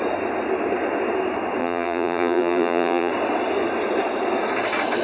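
Freight wagons rolling past on the rails: a steady, even noise of steel wheels running on track.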